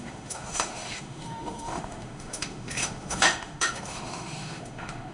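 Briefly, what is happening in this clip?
Spoon scraping and clinking against a metal kadai as cooked rice with peanuts and cashews is stirred and tossed, in irregular strokes with a few sharper clinks.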